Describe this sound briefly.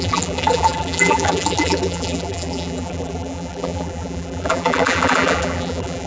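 Bottles of oil-seal additive being emptied into an engine's oil filler: liquid glugging and trickling.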